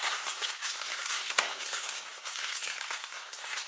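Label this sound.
plastic wrapper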